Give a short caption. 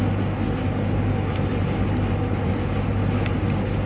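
Steady low background hum and rumble, with no distinct clicks or beeps.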